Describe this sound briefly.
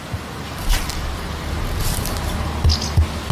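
A heavy double thud as a gardening tool caddy is set down on grass.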